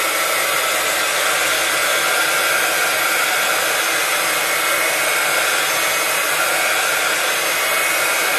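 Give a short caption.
Handheld craft heat tool (embossing heat gun) blowing steadily, drying freshly applied ink on a craft embellishment, with a faint whine from its fan motor.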